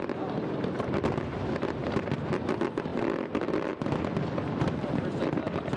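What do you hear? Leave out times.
Fireworks display: a dense, continuous barrage of bangs and crackling from many aerial shells bursting close together.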